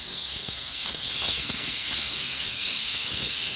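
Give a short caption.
Hunslet quarry saddle-tank steam locomotive drifting slowly in with its cylinder drain cocks open, a steady steam hiss that grows louder as it comes closer. A few light clicks and knocks from the wheels on the track.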